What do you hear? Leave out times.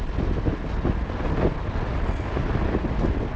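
Wind buffeting the microphone of a camera riding on a moving mountain bike: a steady low rumble.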